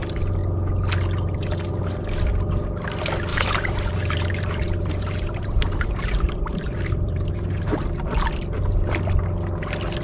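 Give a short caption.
Water sloshing and lapping around a small wooden outrigger fishing boat at sea, with irregular small splashes and a steady low hum underneath.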